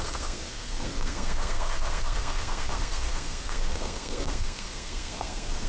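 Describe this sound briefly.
Graphite pencil scratching faintly on drawing paper in short, uneven strokes.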